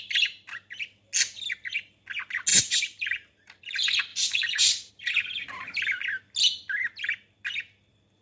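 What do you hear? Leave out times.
Budgerigars chattering in a rapid stream of short chirps and warbles while a pair mates.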